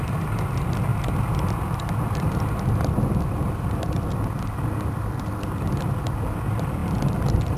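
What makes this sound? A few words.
footsteps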